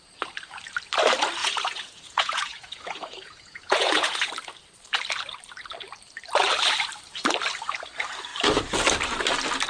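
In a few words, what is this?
water splashing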